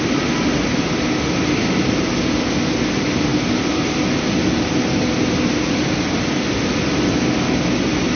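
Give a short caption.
Palm oil mill machinery running, with a large rotating drum turning over a conveyor trough: a steady, loud industrial din with a low hum that does not change.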